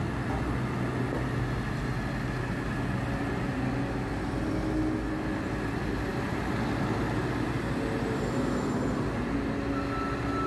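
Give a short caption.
Asphalt paver's diesel engine running steadily.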